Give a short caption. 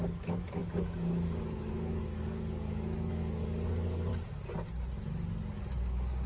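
Cummins M11 Select Plus straight-six diesel in a Freightliner FLD, heard from inside the cab, pulling under load through the gears of its 18-speed transmission.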